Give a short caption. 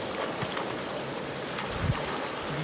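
River water splashing as a swimmer kicks and strokes through it, over the steady rush of the flowing river.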